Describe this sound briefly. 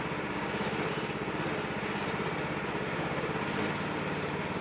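A small engine running steadily.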